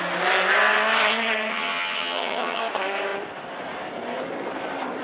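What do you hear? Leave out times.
Renault Clio rallycross car's engine revving hard, its pitch climbing and dropping several times as the car is driven through the corner.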